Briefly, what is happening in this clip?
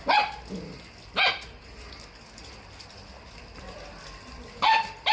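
Pembroke Welsh Corgi puppy barking in short, sharp, high barks.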